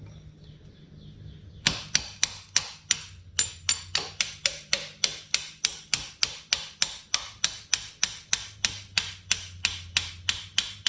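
Ratchet wrench clicking in quick, even strokes, about four a second, as the swingarm pivot bolt of a Honda CBR600 F4 is run in. There is a short pause, then a few more clicks.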